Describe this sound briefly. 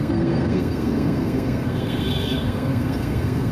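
Steady road traffic noise from passing cars and motorcycles on a busy street.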